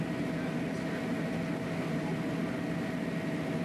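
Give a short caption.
Helicopter cabin noise in flight: a steady whine of several held engine tones over the noise of the rotor and airflow.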